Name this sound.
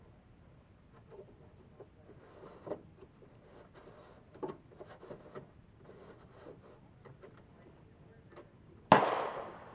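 rifle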